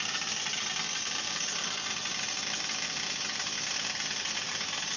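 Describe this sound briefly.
High-frequency welded pipe mill running: a steady, loud mechanical noise with a hiss and a few constant tones.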